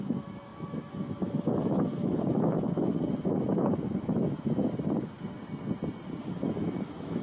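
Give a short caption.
A class 425 electric multiple unit pulling out of the station and approaching.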